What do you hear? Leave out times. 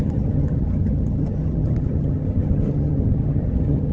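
Airbus A320 cabin noise as the airliner rolls along the runway after landing: a steady low rumble of engines and wheels on concrete.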